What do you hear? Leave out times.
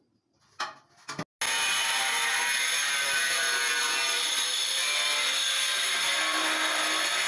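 A few faint taps.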